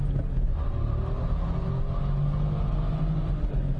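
Volkswagen up!'s 1.0-litre three-cylinder engine heard from inside the cabin, pulling the car along under acceleration, with a short break in the note about half a second in as a gear is changed. The engine sound comes through subdued by the car's good sound insulation.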